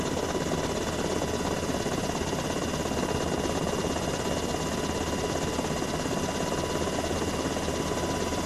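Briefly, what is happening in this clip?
Helicopter noise: a steady engine and rotor drone with a constant high turbine whine, unchanging throughout.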